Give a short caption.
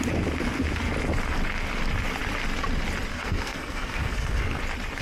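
Mountain bike riding fast over a dirt singletrack, heard from a camera on the bike or rider.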